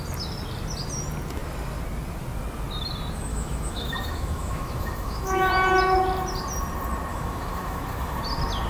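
Distant train horn giving one short blast about halfway through, under a second long, from a train approaching the station. Birds chirp on and off over a low, steady background rumble.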